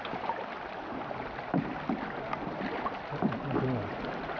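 Canoes being paddled on open water: a steady wash of water and wind noise with scattered soft knocks and splashes from the paddles, the loudest knock a little under two seconds in.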